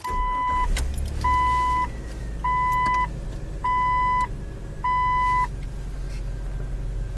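A Jeep's engine starts and settles into a low, steady run, while the dashboard warning chime sounds five times, evenly spaced about a second apart, then stops.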